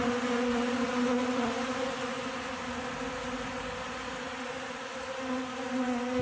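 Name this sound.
bees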